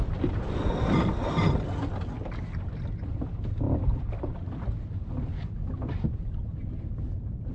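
Wind buffeting the microphone over water rushing along a racing sailboat's hull. There is a louder surge of rushing noise about half a second in, then scattered faint knocks.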